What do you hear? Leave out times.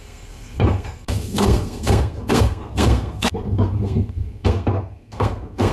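Kitchen knife chopping red chili peppers and green onion on a plastic cutting board.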